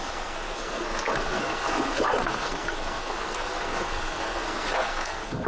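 Shallow stream water running and trickling, with a few small splashes.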